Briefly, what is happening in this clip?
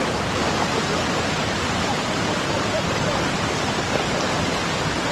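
A loud, steady rushing hiss like running water.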